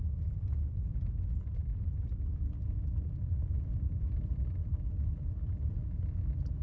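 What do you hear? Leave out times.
Steady low rumble inside a moving car's cabin as it drives alongside a freight train, heard through closed windows. A faint hum shifts in pitch now and then.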